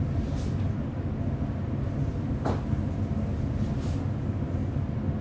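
Steady low background rumble picked up by a phone microphone, with a single light click about two and a half seconds in.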